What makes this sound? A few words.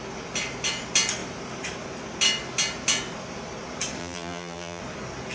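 metal tools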